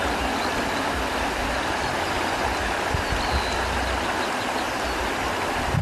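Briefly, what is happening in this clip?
Sewing machine stitching in short runs.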